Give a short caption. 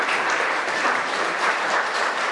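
Theatre audience applauding.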